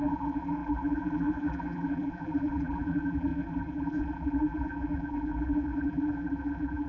Maribor, Slovenia - one square meter: rusty pipe
a rusty length of pipe, approximately 50cm and open at both ends, lays in the grass near the concrete wall. one omnidirectional microphone is inserted in each end. all recordings on this spot were made within a few square meters' radius.